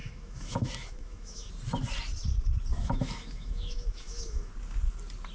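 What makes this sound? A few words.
knife chopping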